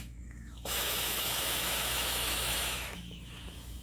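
A drag on a box-mod e-cigarette: a steady breathy hiss of air and vapor lasting about two seconds, with a faint thin whistle in it.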